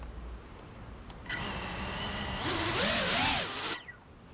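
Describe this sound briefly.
Motors of a GEPRC CineLog35 cinewhoop FPV drone spinning up in two short bursts while it sits on the grass, the pitch rising and falling with the throttle and cutting off abruptly each time.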